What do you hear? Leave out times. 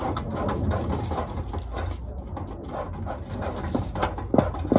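Bee smoker's bellows pumped over and over, each squeeze a short puff of air through the burning wood and paper to get the smoker hot.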